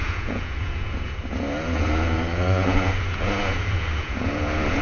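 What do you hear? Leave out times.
KTM 200 XC-W's single-cylinder two-stroke engine under way on a dirt trail. Its pitch rises and falls over and over as the throttle is worked and it changes gear.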